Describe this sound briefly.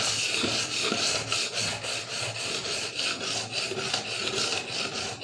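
Steel knife blade being sharpened on a wet fine whetstone: rapid, even back-and-forth strokes of scraping grit against steel, starting suddenly and going on steadily.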